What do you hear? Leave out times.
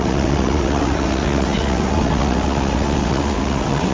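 Engine of a small loaded cargo barge running steadily as it passes close by, with water churning along the hull and washing over the low bow.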